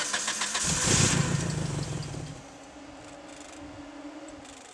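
1997 Mitsubishi Eclipse GST's turbocharged 4G63 four-cylinder cranked on the starter. It catches and runs briefly, then dies out within about three seconds: the engine will start but won't stay running despite having spark and fuel, which the owner's mechanic friends put down to the cam angle sensor or the crank position sensor.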